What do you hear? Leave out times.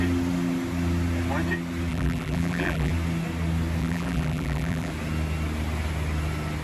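The Twin Otter's twin Pratt & Whitney PT6A turboprop engines and propellers, heard from just behind the cockpit, droning with a pulsing beat on final approach.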